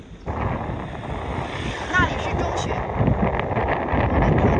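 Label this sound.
wind noise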